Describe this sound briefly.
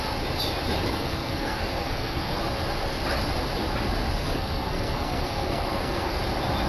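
Steady running noise of a Kintetsu Nagoya Line commuter train heard from inside the carriage while it travels between stations: a continuous low rumble with a faint steady hum and a few scattered light clicks.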